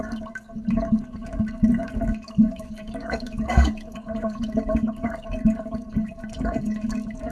Montreal: Apt., Terrasse St. Denis - Apt. 407 334, Terrasse St. Denis
equipment used: Edirol R-09
Water going down the plughole in the bath
QC, Canada, 12 June 2008